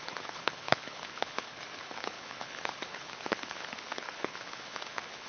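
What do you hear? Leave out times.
Steady heavy rain falling, with many sharp, irregular taps of single drops striking close by.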